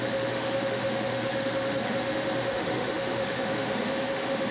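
Clausing metal lathe running, its spindle at about 700 rpm, with the tool taking a light finishing cut on a brass bushing under power feed. A steady whine over an even mechanical hum.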